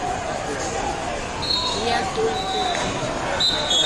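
Wrestling shoes squeaking on the mat, in short high squeaks about halfway through and again near the end, with a sharp thump shortly before the end, over the babble of a large hall full of people.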